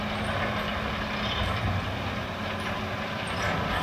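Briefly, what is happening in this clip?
An International Harvester 1086 tractor's six-cylinder turbo-diesel is running a Vermeer bale processor whose flail chopper shreds a round bale of corn stalks and blows the bedding out, with small clicks of flying stalks throughout.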